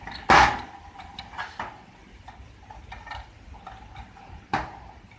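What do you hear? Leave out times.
Small metal gearbox being handled on a sheet-metal bench: scattered light clicks and knocks of metal parts.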